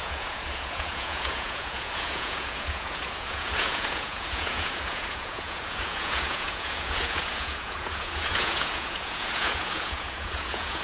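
Wind buffeting the microphone outdoors, a fluctuating low rumble over a steady rushing hiss. The sound drops out for an instant near the end.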